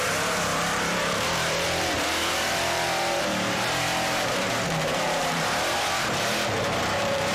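Formula Offroad buggy's engine revving hard under full load as it climbs a steep dirt hill. The pitch sweeps up at the start, then rises and falls repeatedly as the throttle works, very loud throughout.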